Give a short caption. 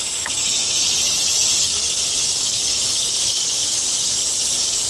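Insects chirring outdoors in summer.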